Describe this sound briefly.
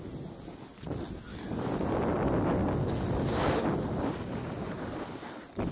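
Wind buffeting a phone's microphone while snowboarding downhill, mixed with the hiss of the board sliding over snow.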